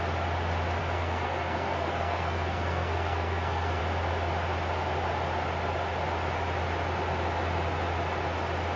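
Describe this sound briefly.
Steady cabin noise in the cockpit of a Bombardier Q400 turboprop in cruise: a constant low propeller drone under an even rush of airflow and ventilation.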